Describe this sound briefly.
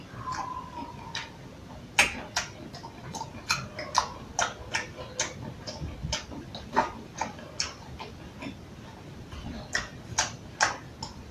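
Mouth noises of a man eating rice and chicken curry with his hand.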